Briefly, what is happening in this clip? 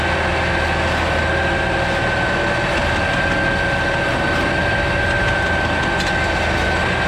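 Fendt 211 P vineyard tractor running steadily while working a Spedo Dual weeder with powered discs, a constant engine hum with a steady high whine over it.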